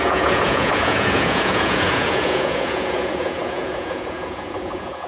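Class 66 diesel-electric locomotive, with its two-stroke V12 diesel, running light past the platform. Its wheels click over rail joints in the first second, and the engine and wheel noise peak about a second or two in, then fade steadily as it moves away.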